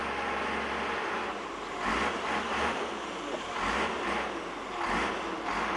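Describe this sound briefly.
Heavy diesel engines of a Shantui crawler bulldozer and a loaded dump truck running steadily under load as the dozer pushes the truck out of soft ground.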